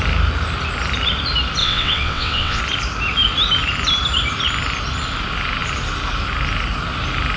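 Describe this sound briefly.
Frog chorus: many frogs calling over and over on top of a steady high drone of calls.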